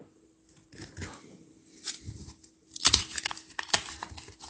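Wax-paper baseball card pack being torn open by hand: a few faint rustles of handling, then about three seconds in a loud spell of crinkling and tearing as the waxed wrapper is ripped apart.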